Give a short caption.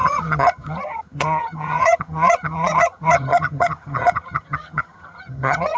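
Canada geese honking and clucking: many short calls in quick succession.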